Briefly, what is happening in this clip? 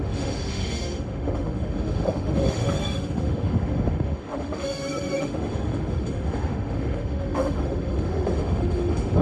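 Freight train rolling past with a steady low rumble.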